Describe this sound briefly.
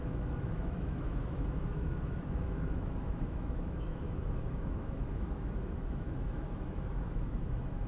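A steady mechanical drone: a low rumble with several faint humming tones layered over it, unchanging throughout.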